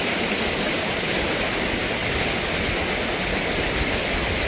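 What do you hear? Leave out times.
Steady rushing of a forest stream or waterfall, an even roar of water.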